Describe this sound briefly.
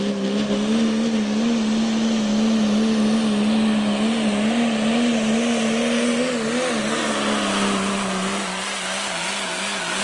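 Diesel engine of a Ford pickup pulling truck at full power hauling a pulling sled: a loud, steady high-pitched drone.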